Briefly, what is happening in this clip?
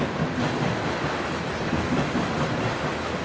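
Loaded coal train's hopper cars rolling steadily past: a continuous rumble and rush of steel wheels on rail, with a few brief high-pitched wheel squeals and several sharp knocks along the way.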